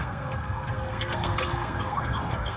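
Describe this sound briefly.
Scattered light clinks and knocks as the aluminium frame of a chainsaw mill is handled and lifted off a log, with no saw running.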